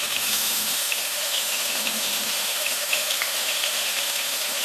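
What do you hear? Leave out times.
Marinated fish pieces frying in hot oil in a shallow pan.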